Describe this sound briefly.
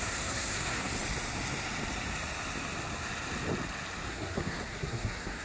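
A PAZ minibus's engine running as it drives along a wet street, a steady rumbling noise that fades a little as the bus pulls away.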